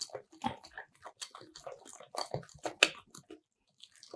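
Kitchen utensils handled while making cupcake batter: a rapid, irregular run of small clicks, taps and scrapes, then a pause and a few last taps near the end.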